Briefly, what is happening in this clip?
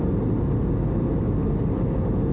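Steady cabin noise of a jet airliner in cruise, heard from a seat over the wing: deep, even engine and airflow noise with a faint steady hum.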